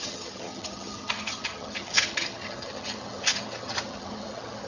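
Scattered sharp clicks and taps from a tape measure being pulled out and held against the underside of a wooden kitchen cabinet, the loudest about two and three and a half seconds in, over a faint steady low hum.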